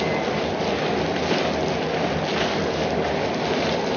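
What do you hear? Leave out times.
A gloved hand kneads and squishes minced pork filling in a plastic bowl, with a few soft short squelches and taps. A steady rushing background noise runs under it.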